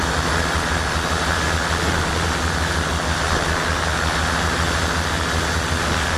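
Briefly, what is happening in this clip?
Quadcopter's four RC Timer 5010 360 KV brushless motors spinning 17x5 carbon-fibre propellers in steady flight, a constant low hum with rushing air, picked up close by the camera on board.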